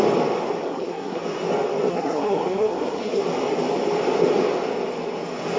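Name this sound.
music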